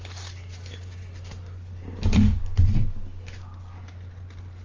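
Trading cards being handled on a table: a dull knock with a rustle, then a second knock about half a second later, over a steady low hum.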